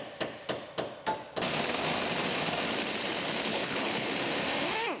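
A few sharp metallic knocks, then about one and a half seconds in, a pneumatic wrench runs steadily and loudly for about three and a half seconds, spinning the corroded top nut off a Land Rover Defender 110's shock absorber, and winds down in pitch as it stops.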